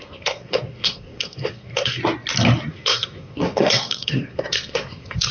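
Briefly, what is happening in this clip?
Close eating sounds: a fork tapping and scraping among boneless chicken wings in a cardboard takeout box and a small dip cup, with chewing in between. The sounds are quiet, short and irregular.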